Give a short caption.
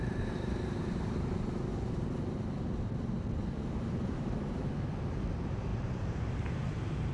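Steady low engine and road rumble from the vehicle carrying the camera as it drives through city traffic.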